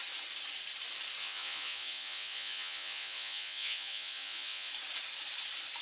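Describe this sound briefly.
Bathroom sink faucet running steadily into the basin while a soapy disposable face mask is washed by hand beside the stream.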